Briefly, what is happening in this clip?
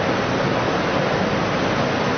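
Steady rushing noise of water sprays and conveyor machinery on a fish-processing line.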